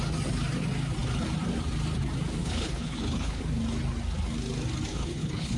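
Steady city street ambience in a snowstorm: a continuous low rumble of wind and traffic.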